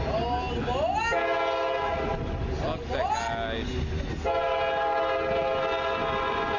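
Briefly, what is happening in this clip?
CSX diesel locomotive's air horn, a chord of several notes, blowing a long, a long, a short and a long blast as the train approaches. This is the pattern sounded for a grade crossing. A low engine rumble lies underneath.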